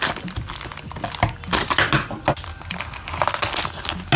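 Scissors cutting through a plastic mailer bag, the plastic crinkling as it is handled, with a run of sharp snips; the loudest come about two seconds in and near the end.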